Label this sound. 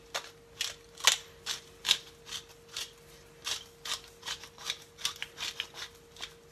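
pepper mill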